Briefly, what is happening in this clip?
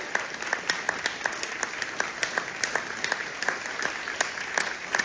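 Audience applauding.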